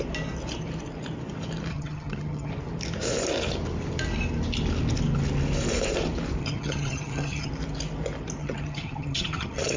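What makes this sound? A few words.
spoon and bowl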